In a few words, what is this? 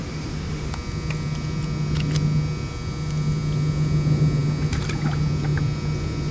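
aircraft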